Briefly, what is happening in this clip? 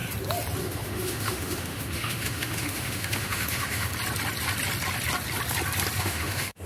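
Water poured from a plastic can into a large metal cooking pot.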